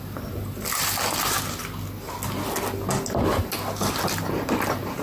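A crisp round cracker crunching as it is bitten into about a second in, followed by faint, scattered crunches of chewing.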